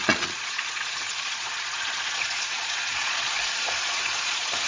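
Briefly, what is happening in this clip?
Hot oil with cumin seeds and ginger-garlic paste sizzling in a frying pan.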